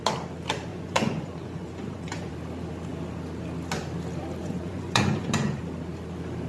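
Metal slotted spatula knocking and scraping against a steel cooking pan while stirring a simmering curry: scattered sharp clinks, irregularly spaced, over a steady low hum.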